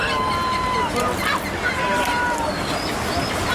Fish Market, Caleta Portales, Valparaiso (Chile) - Man cutting and cleaning fishes
At the fish market of Caleta Portales (outside), some people are working to clean and cut the fresh fish.
Close recording with some voices and sounds of the market in background, as well as the sea, waves and birds behind.
Recorded by a MS Setup Schoeps CCM41+CCM8
In a Cinela Leonard Windscreen
Sound Devices 302 Mixer and Zoom H1 Recorder
Sound Reference: 151125ZOOM0015
GPS: -33,0307 / -71,5896 (Caleta Portales)
Región de Valparaíso, Chile, 25 November